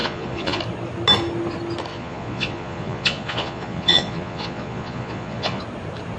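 Dishes and tableware clinking and knocking on a table while a meal is eaten by hand, with scattered small clicks; the loudest is a sharp ringing clink about a second in, and a double clink about three and a half seconds in.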